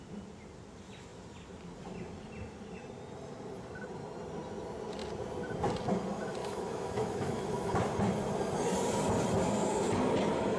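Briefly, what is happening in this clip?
A Melbourne W-class tram running along street track, its wheels clacking over the rail joints.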